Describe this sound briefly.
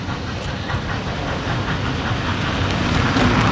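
Victorian Railways K class 2-8-0 steam locomotive K153 working toward the listener, its chimney exhaust beating in a steady, regular rhythm.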